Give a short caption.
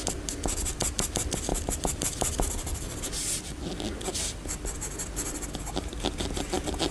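Pencil scratching on paper in many quick, short sketching strokes, over a steady low hum.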